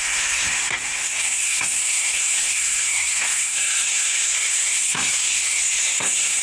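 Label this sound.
hand tool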